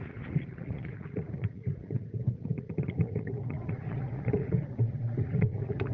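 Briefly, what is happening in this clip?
Wind rushing over a camera mounted on the kite line: a steady low rumble with gusty buffeting.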